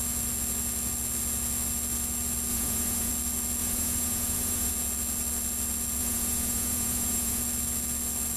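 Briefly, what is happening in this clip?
Steady electrical hum and hiss with no other sound: the empty sound track of a silent film transfer.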